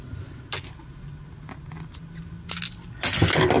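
Pinned quilting fabric being handled at a sewing machine. There is one sharp click about a second in, then a rush of rustling and small clicks near the end as the sewn square is taken off the machine.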